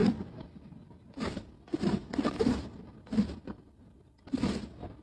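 Fireworks bursting: a string of irregular bangs and crackles a fraction of a second long, with short quieter gaps between them.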